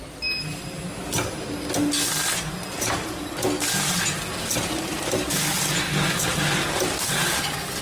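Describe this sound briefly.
Automatic potato chip and popcorn packaging machine running: its mechanism clacks again and again, with repeated bursts of hiss.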